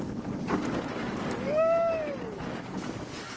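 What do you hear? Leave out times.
Cheetah Hunt roller coaster train running along the track with wind on the microphone, a steady rumble.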